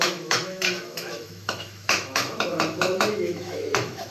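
Metal serving spoon repeatedly knocking and scraping against a stone-coated frying pan as a brain and egg fry is stirred and broken up. The knocks come irregularly, a few each second.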